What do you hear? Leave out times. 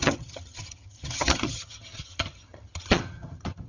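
Foam bowls scraping and rustling as one is pulled off a stack inside a wooden kitchen cabinet, among short knocks of the cabinet door.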